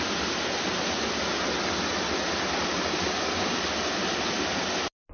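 Steady, loud rush of flowing water, like a waterfall or river rapids; it starts and stops abruptly at edits, cutting off about five seconds in.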